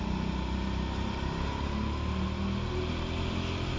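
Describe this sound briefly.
Go-kart engine heard onboard, its revs rising and falling continuously as the kart laps.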